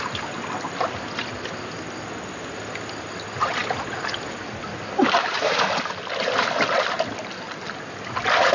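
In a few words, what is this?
water splashing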